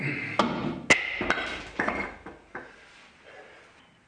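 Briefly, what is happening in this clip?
Hand tools and metal parts clanking and knocking against an engine block and its mounts: irregular sharp knocks and clinks, some with a short metallic ring, with quieter gaps between.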